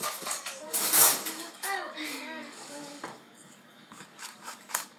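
Children's voices talking with a sharp knock about a second in, then a run of light clicks and taps of plastic containers being handled on a counter in the last couple of seconds.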